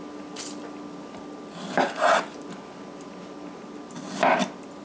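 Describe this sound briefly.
Chef's knife slicing a tomato on a wooden cutting board: about fifteen to twenty sharp knocks at irregular intervals as the blade cuts through and strikes the board. A faint steady hum runs underneath.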